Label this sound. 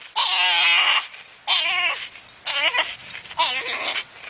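dog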